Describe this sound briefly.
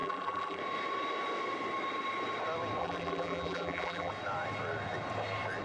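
McDonnell Douglas DC-10 freighter's three turbofan engines at taxi power as the jet rolls past: a steady rumble with a constant high-pitched whine.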